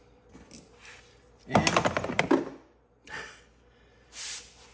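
A burst of rapid metallic clattering about two seconds in, followed by a couple of lighter knocks, with no motor running. It sounds like a small tool or part being dropped and clattering on the ATV's frame and skid plate, a mishap the mechanic greets with a sarcastic "Love when that happens."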